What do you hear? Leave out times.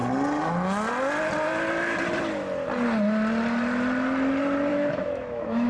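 Sports cars accelerating hard away one after another, among them a McLaren and a Lotus Exige: engine notes climb in pitch and drop back at each gear change.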